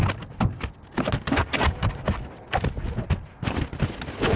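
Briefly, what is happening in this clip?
Debris being handled in a steel dumpster: repeated knocks, bangs and thuds as boards and a long metal frame piece are shifted and pulled out.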